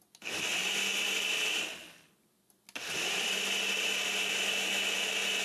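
Single-serve personal blender pulsed in short runs as it blends a fruit smoothie: a run winding down at the start, a second run about half a second in, then a longer steady run from about two and a half seconds in. The motor makes a loud, steady whine while it runs.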